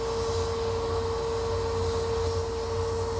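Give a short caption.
Laser cutter running as it cuts: a steady machine drone, like a blower or vacuum, with one strong constant hum note.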